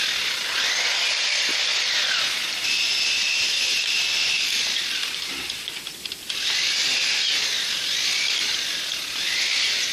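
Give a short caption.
Insects singing outdoors.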